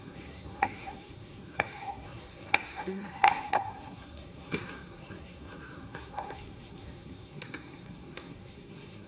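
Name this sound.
knife chopping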